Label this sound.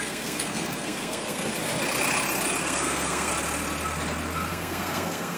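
truck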